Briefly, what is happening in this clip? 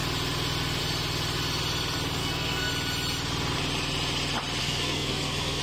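Sawmill band saw (Bandsaw 36) running and cutting randu (kapok) logs into boards: a loud, steady whir of motor and blade.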